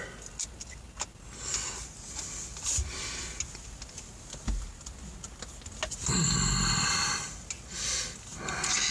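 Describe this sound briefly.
Metal clicking and scraping of a screwdriver working at the stuck flat-headed screw inside a Makita drill's quick-release chuck, the screw refusing to come out.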